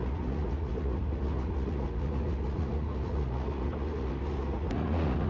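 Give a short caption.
Passenger train running at speed, heard from an open coach doorway: a steady rumble and clatter of wheels on rails, first while crossing a steel truss bridge.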